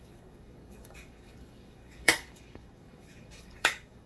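Two sharp clinks, about a second and a half apart, of a metal fork knocking against a glass mixing bowl as noodle salad is tossed and served; the rest is quiet room tone.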